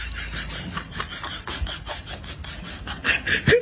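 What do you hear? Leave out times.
A fast run of soft clicks and short breathy sounds.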